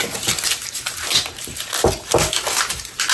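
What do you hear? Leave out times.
Wrapping around a coiled rubber hose crinkling and tearing as it is peeled off by hand, in a string of irregular rustles and crackles with a few sharper snaps.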